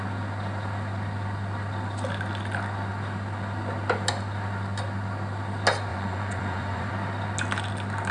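Turmeric and ginger liquid being ladled and poured into a glass jar, with several sharp clinks of the metal ladle, over a steady low hum.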